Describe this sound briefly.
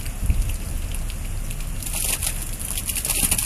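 Muddy water and wet sludge splattering onto the ground as they are tipped out of a plastic bucket. The splashing comes in a few rushes.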